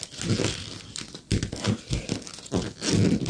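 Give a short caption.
Gold foil origami paper crinkling and crackling in irregular short rustles as a flap is folded over and creased by hand.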